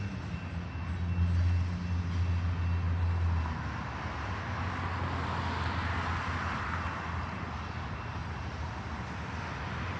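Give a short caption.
Road traffic on a street.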